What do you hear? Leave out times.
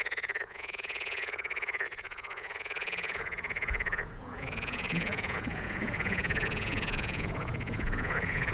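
Frogs croaking.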